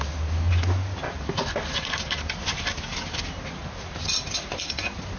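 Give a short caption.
Scattered metallic clinks, clicks and knocks as an electric-scooter hub-motor wheel is handled and mounted onto a steel test-stand axle bracket.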